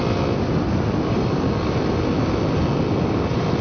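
Dual-sport motorcycle riding at road speed: a steady rush of wind on the microphone over the low drone of the engine.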